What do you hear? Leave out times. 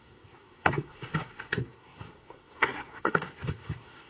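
A cat batting with its paw at a fur-ball teaser toy from inside a cardboard box.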